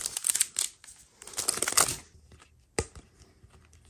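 Foil wrapper of a Panini Mosaic soccer trading card pack being torn open and crinkled, in two spells over the first two seconds or so. A single sharp click follows about three seconds in.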